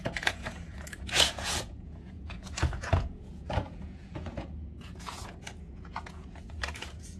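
Cardboard box and plastic packaging of a Samsung wireless charger duo being opened and handled: scattered scrapes, rustles and light taps, with one louder scrape about a second in. The sound cuts off abruptly near the end.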